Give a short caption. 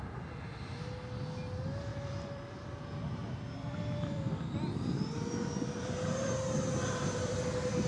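Electric ducted-fan whine from Freewing RC jets, an F-4 Phantom and an F-86, in flight.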